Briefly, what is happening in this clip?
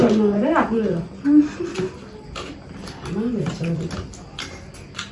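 Voices in short bursts of murmuring and exclamation from people eating, with metal forks clicking against plates between them.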